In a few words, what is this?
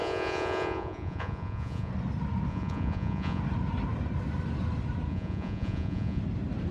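freight train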